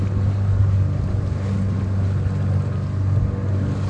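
Small tour boat's engine running at a steady low speed: a constant low drone.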